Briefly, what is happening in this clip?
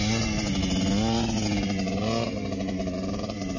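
Sport ATV engine revving up and dropping back again and again as the quad is ridden around a dirt track, its pitch rising and falling with the throttle.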